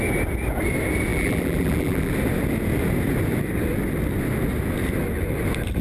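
Wind rushing over a paraglider pilot's camera microphone in flight, a steady low buffeting rumble.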